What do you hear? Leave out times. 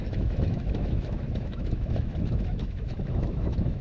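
Wind rushing over the microphone of a camera riding on a harness-racing sulky at speed, over a dense low rumble from the horse's hooves and the sulky wheels on the dirt track.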